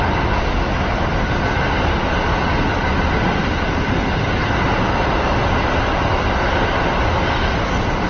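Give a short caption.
Electric commuter train running steadily through a tunnel: an even rumble of wheels on rail with motor hum under it.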